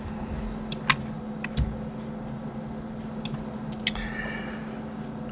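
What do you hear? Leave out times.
Scattered short clicks from a computer mouse and keyboard as buttons are pressed and the scroll wheel is turned, over a steady low hum.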